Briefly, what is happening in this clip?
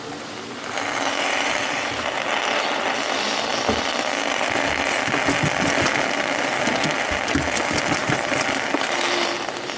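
Ash-coated sugar cube burning after being lit with a match: a faint hiss.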